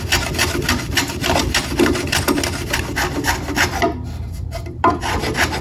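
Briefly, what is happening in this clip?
A sandpaper-wrapped sanding block rubbed by hand over a mahogany picture-frame corner in quick back-and-forth strokes, levelling the filled miter joint.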